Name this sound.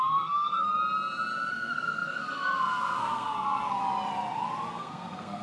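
ambulance siren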